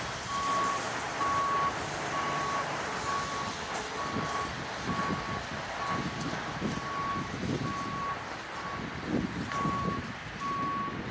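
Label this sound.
reversing alarm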